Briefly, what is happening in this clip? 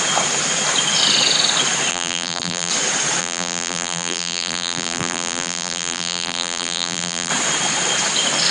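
Outdoor animal chorus: a steady high insect drone.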